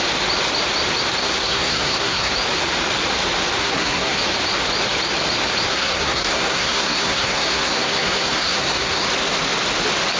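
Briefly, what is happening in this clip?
Steady rush of flowing water from a jungle stream and water spraying down from bamboo tubes as artificial rain.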